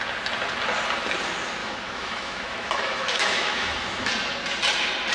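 Ice hockey play in an echoing rink: sticks and puck clacking and skates scraping over steady crowd and arena noise. Near the end a referee's whistle blows a long, steady blast as play is stopped.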